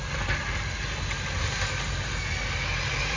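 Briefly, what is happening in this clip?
Engine of a compact sidewalk snowplow tractor running steadily, a low rumble.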